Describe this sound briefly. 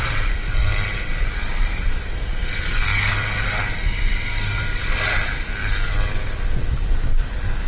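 Gaui X3 electric RC helicopter flying at a distance, its rotor and motor buzz swelling and fading several times as it moves around, over a low wind rumble on the microphone.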